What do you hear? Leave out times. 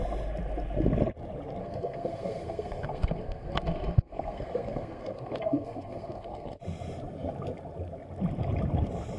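Scuba diver's breathing heard underwater through a waterproof camera housing.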